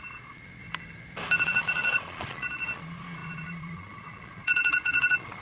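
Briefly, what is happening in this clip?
iPhone alarm going off: a quick run of high beeps that fades away in softer echoing repeats.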